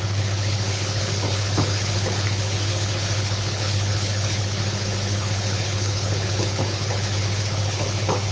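Spinach, parsley and garlic sizzling in a frying pan while a wooden spatula stirs them, with a few light scrapes and taps against the pan. Under the sizzle runs a steady low hum.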